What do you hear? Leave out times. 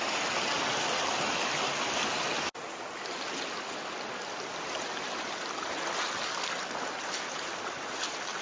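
Virgin River rushing over the rocks of a shallow canyon riverbed, a steady rush of water.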